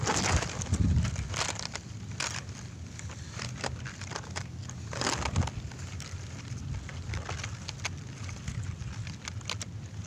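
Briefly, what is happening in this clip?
Grass and sedge stems rustling and crackling against the camera microphone.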